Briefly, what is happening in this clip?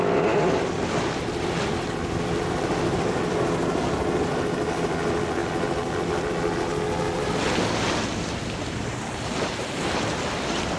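Wind and water rushing past a racing sailboat, with a steady engine hum underneath.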